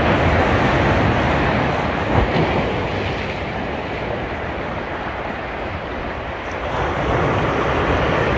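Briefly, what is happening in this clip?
Ocean surf washing on a beach.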